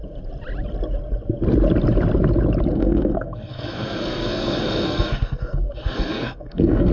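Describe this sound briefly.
Scuba diver breathing through a regulator underwater: a short hissing inhale.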